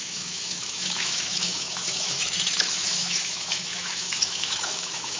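Bathtub faucet running in a steady stream onto a wet capuchin monkey and into the tub, with small splashes. A quick run of short, high squeaks about two and a half seconds in.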